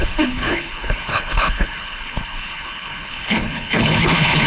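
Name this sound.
winch engine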